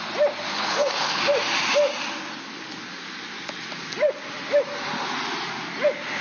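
A dog barking repeatedly, about twice a second, then three more barks after a short pause, over a steady hiss of tyres on a wet road.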